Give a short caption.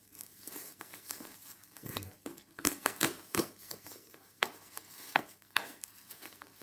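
Black bubble-wrap parcel packaging being torn open and crumpled by hand: irregular crinkling and crackling of plastic throughout, with a few louder sharp cracks.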